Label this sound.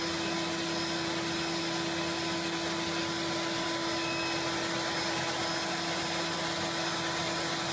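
machining center spindle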